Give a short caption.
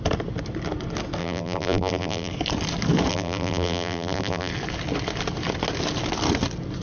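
Cardboard trading-card mega box being torn open and handled by hand: scattered crackles, small taps and rustling.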